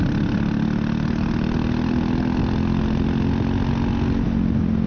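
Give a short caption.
Briggs & Stratton LO206 single-cylinder four-stroke kart engine running hard, heard close up onboard the kart.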